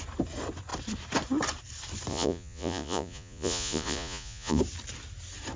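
Large sheets of patterned scrapbook paper rustling and flapping as they are lifted and shuffled by hand: a string of short crinkles and taps, with one louder snap about three-quarters through, over a low steady hum.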